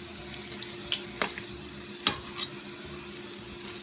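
Hot grease frying around balls of cornbread batter in a pot, with a steady sizzle, while a metal slotted skimmer rolls them over and clicks lightly against the pot about five times in the first few seconds.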